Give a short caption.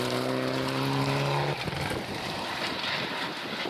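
Rally car engines revving hard as cars power past one after another on a gravel stage, pitch rising and falling with the throttle.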